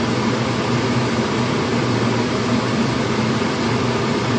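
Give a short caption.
Steady hiss with a low hum underneath, unchanging throughout: constant machine-like background noise such as a fan or air conditioner gives.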